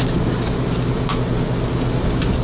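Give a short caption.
Steady low hum of kitchen machinery in a food trailer, with scattered clicks and clacks of tongs and plastic topping pans as toppings are picked out.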